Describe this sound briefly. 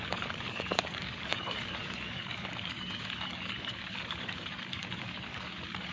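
Light rain falling steadily on leafy vegetation and a wet rice field, a constant hiss dotted with the patter of single drops.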